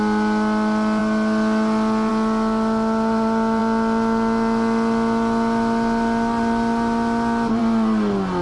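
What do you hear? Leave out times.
Volkswagen Gol race car's four-cylinder engine heard from inside the cockpit, held at high revs under full throttle with its pitch slowly climbing.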